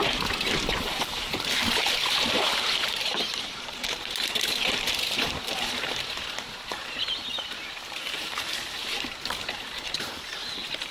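Mountain bike riding down a wet, rocky trail: tyres rolling and splashing through water running over the rock, with rattling knocks from the bike over the bumps. Rougher and louder for the first half, then steadier rolling.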